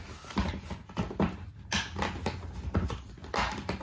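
Wax crayon scratching across paper in short, irregular strokes, with a louder one about three and a half seconds in.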